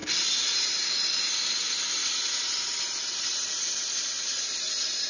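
Kärcher pressure washer spraying through a wet-sandblasting nozzle against the inside of an alloy wheel rim: a loud, steady hiss of the water jet that starts suddenly about a third of half a second in. The sandblasting attachment does absolutely nothing.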